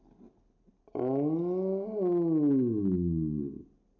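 A woman's long, drawn-out groan, starting about a second in and lasting nearly three seconds, its pitch rising and then falling.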